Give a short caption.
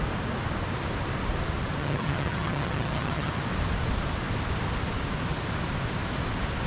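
Steady rushing noise with no rhythm or tone.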